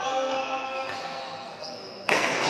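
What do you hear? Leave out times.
A badminton rally in a large hall: rackets striking the shuttlecock.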